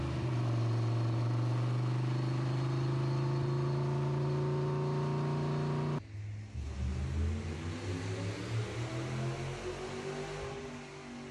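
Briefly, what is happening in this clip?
Dirt modified race car's 602 crate small-block V8 running hard on a chassis dyno pull.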